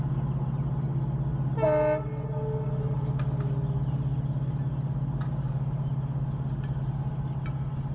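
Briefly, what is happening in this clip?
EMD WDP-4D diesel-electric locomotive approaching with a passenger train, its engine running with a steady low drone.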